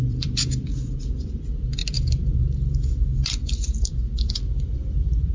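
Small metal screwdriver tip clicking and scraping against a plastic key fob housing and its CR2016 coin-cell battery while prying the battery out. There are many light ticks and a single sharper click about three and a half seconds in as the battery comes free.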